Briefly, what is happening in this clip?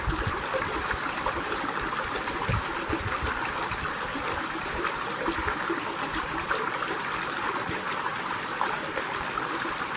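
A shallow creek running through a stone-walled channel, a steady rushing hiss.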